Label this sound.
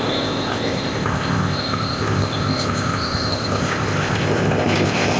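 traffic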